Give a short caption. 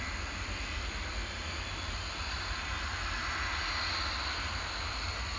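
An IAI Kfir C.2's General Electric J79-J1E turbojet running on the ground.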